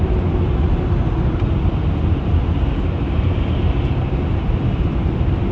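Steady, low road and tyre rumble heard inside the cabin of a Tesla electric car rolling at about 25 mph in slow highway traffic.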